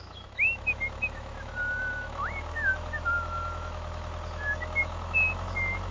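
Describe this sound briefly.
Tractor engine running steadily at a low, even speed.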